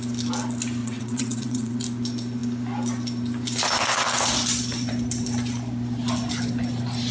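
Two dogs play-wrestling: scrabbling paws and scuffling bodies, with a louder, rougher burst of scuffling about three and a half seconds in.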